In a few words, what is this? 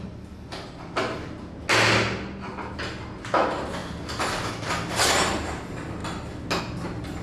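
door lock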